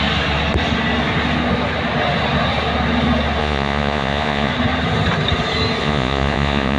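Steady hum of a JCB excavator's diesel engine as it works its boom and bucket, with one sharp knock about half a second in.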